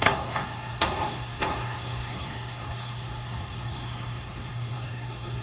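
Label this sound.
griddle sizzle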